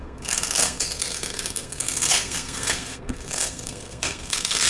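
Textured spring-steel build plate from a Bambu Lab A1 3D printer being flexed to release a printed plastic part: irregular crackling and sharp snaps as the print pops free of the plate, the loudest near the end.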